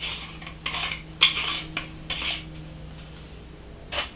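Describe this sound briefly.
PVC pipe fittings and brass valves handled and set down on a stainless-steel sink: a string of irregular clicks and clinks with brief rustling between them.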